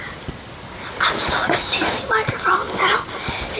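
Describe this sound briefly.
A child whispering in short breathy phrases, close to the microphone.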